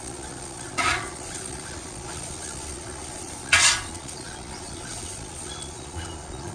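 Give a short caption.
Metal spatula scraping and stirring sliced peppers and onions on a Camp Chef gas griddle, three short scrapes over a steady low sizzle.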